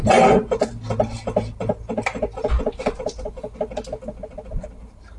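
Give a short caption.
Foil wrapper being peeled and crinkled off a block of cream cheese, with many small crackles and clicks.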